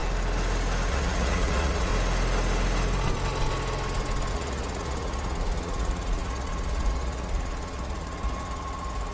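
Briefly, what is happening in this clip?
Tractor diesel engine running at a steady, even speed.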